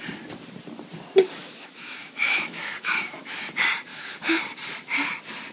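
Heavy, rhythmic breathing close to the microphone: a run of breathy puffs, about two a second, starting about one and a half seconds in. There is a short vocal sound about a second in.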